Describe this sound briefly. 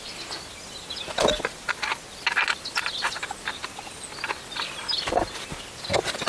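Small birds chirping in the background, with scattered sharp clicks and knocks from hand tools being handled on a wooden workbench.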